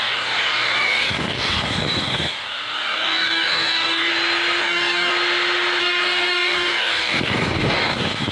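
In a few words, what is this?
circular saw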